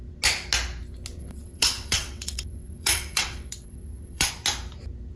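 Click-type torque wrench clicking as it reaches its 110 inch-pound setting on engine cover screws: sharp clicks in pairs, about five pairs a little over a second apart.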